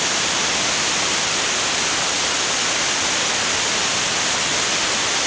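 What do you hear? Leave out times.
Loud, steady rushing hiss of airflow over a wing-mounted camera in flight, with no engine tone standing out and no change in level.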